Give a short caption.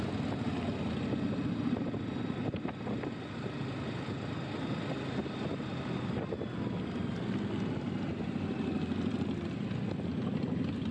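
Engines of a long column of cruiser motorcycles riding in procession, many bikes running at once, their pitch rising and falling as riders speed up and pass.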